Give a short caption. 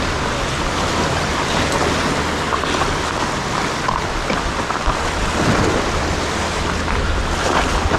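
Waves washing against jetty rocks, with wind buffeting the microphone.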